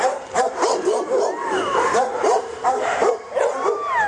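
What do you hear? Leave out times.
Many kennelled dogs barking and yipping together without a break, mixed with high whines and howls that rise and fall.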